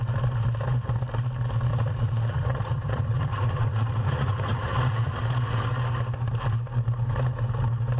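Iceboat sailing at speed, its runners on the ice giving a steady low rumble under a hiss, with small irregular clicks and clatters as they run over the ice surface.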